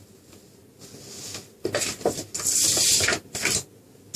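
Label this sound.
rustling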